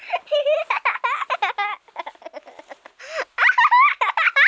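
A small child's high voice giggling and babbling in short, quick bits.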